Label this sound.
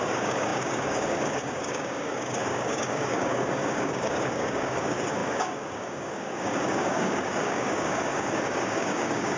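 factory machinery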